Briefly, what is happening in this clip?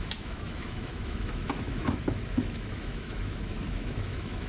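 Large pan of bopis simmering and sizzling steadily on the stove.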